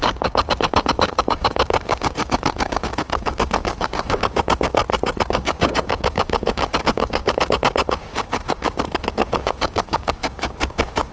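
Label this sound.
knife scraping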